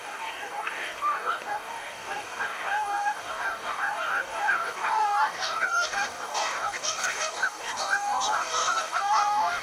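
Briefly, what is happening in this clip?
Canada geese honking, many short calls overlapping and repeating throughout.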